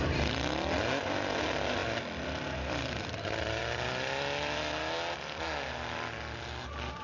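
Off-road buggy engines revving hard as the buggies launch and accelerate away, their pitch climbing and dropping several times.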